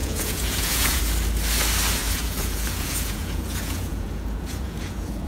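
Thin white wrapping rustling and crinkling as it is pulled off an acoustic guitar, swelling about one and a half seconds in and again near the end.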